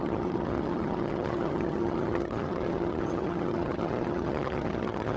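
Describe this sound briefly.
Vento GT250 motorcycle engine running hard at high revs on full throttle, its pitch creeping slowly upward as the bike gains speed toward 100 km/h, over steady wind and road rush.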